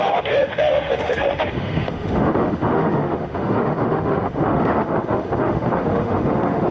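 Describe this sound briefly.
Wind buffeting the microphone over the steady low running of a taxiing Airbus A350-900's Rolls-Royce Trent XWB engines, with indistinct voices at times.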